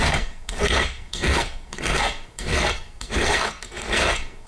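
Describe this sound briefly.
Hand files rasping back and forth across a chrome-plated watch case, grinding off the old chrome.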